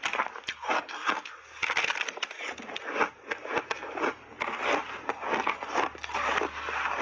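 Shaved ice coated in milk powder being chewed in big mouthfuls: dense, irregular crunching and crackling that swells and fades bite after bite.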